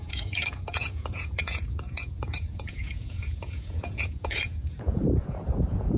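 Dishes and utensils clinking and clattering as they are handled, in a quick irregular run of sharp ringing clinks. Near the end the clinks stop and a denser, rougher sound begins.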